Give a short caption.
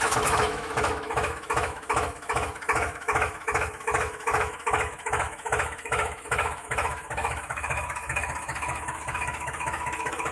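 Homemade miniature model tractor's small motor running as the tractor drives.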